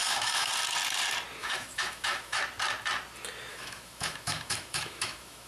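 Steel M8 nuts being spun by hand along threaded rods: a short scraping run, then a series of small metallic clicks and rattles, about three or four a second, as the nuts turn on the threads.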